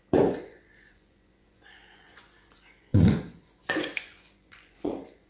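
Four dull thuds and clunks of a plastic blender jug being handled and set down on its motor base, with the blender motor not running.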